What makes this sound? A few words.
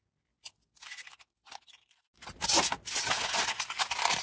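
polystyrene foam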